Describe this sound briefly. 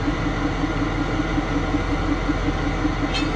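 Tow truck's engine running steadily, a continuous low mechanical hum.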